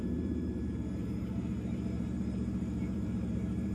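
Traxxas TRX-4 radio-controlled crawler truck's electric motor and gearbox running, a steady low whirring hum as it crawls forward.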